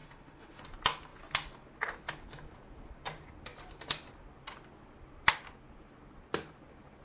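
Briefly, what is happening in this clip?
Hard plastic pencil box clicking and snapping as its spring-button compartments, trays and lid are pushed shut. About a dozen irregular sharp clicks.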